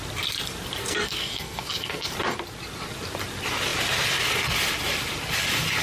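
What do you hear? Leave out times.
Close-miked chewing of cheese pizza: wet smacking, lip and tongue clicks and swallowing.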